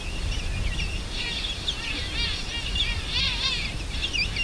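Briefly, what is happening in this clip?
A king penguin colony calling: a steady din of many overlapping high calls.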